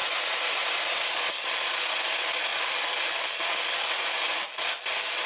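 Spirit box, a handheld radio scanner sweeping through stations, giving a steady loud hiss of static that drops out briefly twice about four and a half seconds in.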